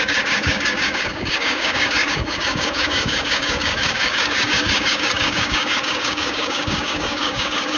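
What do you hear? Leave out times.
A turning tool cutting a spinning coconut palm log on a belt-driven wood lathe: a steady rough rasping over the lathe's running hum.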